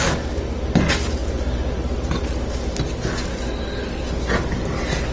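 Metal spoon stirring thick mashed potatoes in a metal pot: soft scraping strokes every second or so, with one sharp knock of the spoon against the pot about half a second in.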